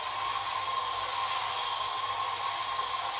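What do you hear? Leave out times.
Toy-grade RC car's small electric drive motor and gears whining as it drives, powered by 14500 lithium-ion cells in place of AA batteries.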